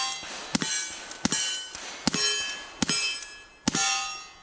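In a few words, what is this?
rifle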